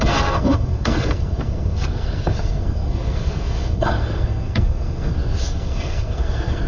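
Rubbing and rustling with a few sharp knocks as a person clambers from the bank onto a small plastic fishing boat, over a steady low rumble.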